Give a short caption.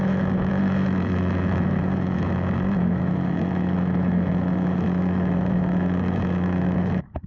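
High-pressure washer lance with a turbo nozzle blasting water onto terracotta roof tiles to strip lichen: a steady hum with the hiss of the spray.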